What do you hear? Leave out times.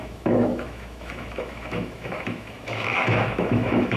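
Rustling and crinkling of a white protective wrapping as a round tape seal is picked and peeled off it. The sound comes as several short rustles.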